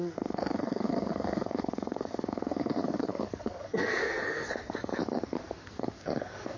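A chihuahua growling: a long rapid rattling growl, then a sharp click about halfway through, then the growl comes back in short bursts. The growl is the warning of an angry dog being approached.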